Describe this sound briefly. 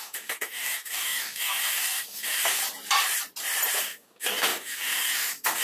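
Repeated gritty scraping of tools and hands working damp sand-cement mortar on a floor, in short, irregular strokes.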